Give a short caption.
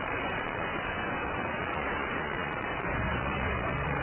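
Steady hiss of an off-air analogue TV recording.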